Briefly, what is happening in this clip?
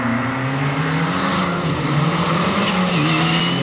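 Rally car engine revving hard and changing gear repeatedly.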